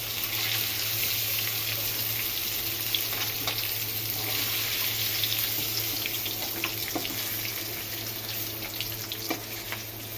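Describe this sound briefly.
Oil sizzling steadily in a steel kadai as cubes of paneer shallow-fry, with a few light clicks of a metal spatula against the pan and plate.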